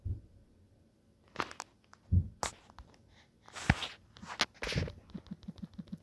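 Light taps and knocks from a smartphone being handled and its touchscreen tapped. The sounds are scattered at first, then turn into a quick, even run of light taps at about six a second near the end as a new search is typed.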